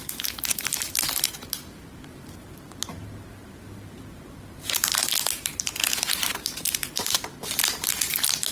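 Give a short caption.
Shiny plastic candy wrappers crinkling as individually wrapped cough drops are picked up and handled, in four bouts of crackling with quiet pauses between them.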